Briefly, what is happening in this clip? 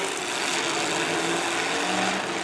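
Several demolition derby cars' engines revving hard at once over a dense, steady din, their pitches wavering up and down as they push and ram.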